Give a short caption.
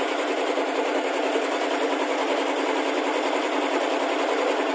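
A machine running steadily with a rapid mechanical rattle.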